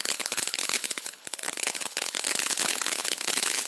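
Ground firework going off, a fast, dense crackle of small pops, with a short lull a little over a second in.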